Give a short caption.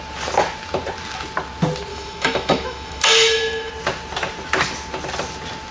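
Scattered metallic clicks and clinks as a short exhaust spring is stretched and hooked between a Polaris Pro snowmobile's HPS silencer and the chassis spring hook.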